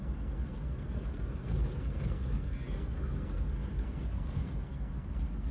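Inside a vehicle's cabin driving on a rough dirt road: a steady low rumble of engine and tyres, with a louder bump about one and a half seconds in.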